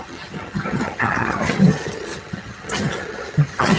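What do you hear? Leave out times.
A whippet and a cockerpoo play-fighting gently on a bed: faint dog sounds.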